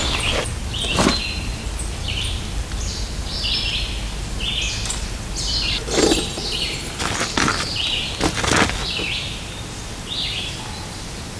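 Birds chirping in short, repeated calls, with a few sharp knocks a little past the middle.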